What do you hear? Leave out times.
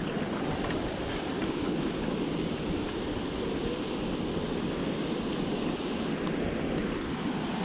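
Strong wind buffeting the microphone over the wash of breaking surf.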